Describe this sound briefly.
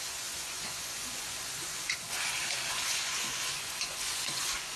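Sliced beef sizzling steadily in a hot wok, with a few sharp pops.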